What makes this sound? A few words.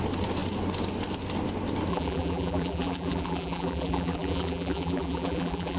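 fishing boat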